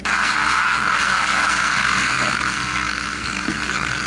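FM radio static: a steady hiss from a Sony Ericsson phone's FM radio tuned between stations. A station's voice cuts off just as it begins.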